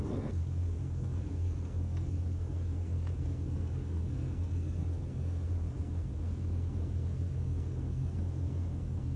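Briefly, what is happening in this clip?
An engine running underway, a loud steady low rumble with many knocks and rattles over roughly the first two-thirds.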